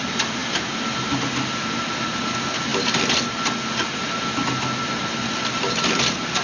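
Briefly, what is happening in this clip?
Bourg BST20 booklet-making system, with two collator towers feeding a wire stitcher and folder, running in production.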